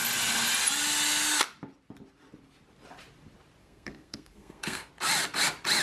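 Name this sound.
power drill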